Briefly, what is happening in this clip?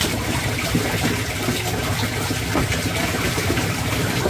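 Running water trickling and splashing steadily, with scattered light knocks.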